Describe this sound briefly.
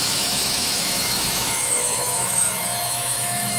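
Delta Unisaw cabinet table saw ripping a board along the fence: a steady rushing cut over the saw's running whine.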